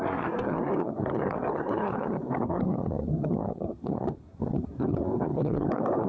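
Wind buffeting the microphone outdoors, gusty and crackling, with two short lulls about halfway through.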